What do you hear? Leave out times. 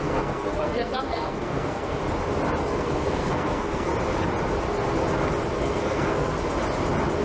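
Escalator running: a steady mechanical rumble with a constant hum.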